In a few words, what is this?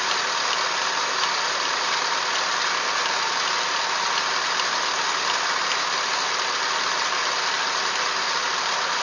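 combine harvester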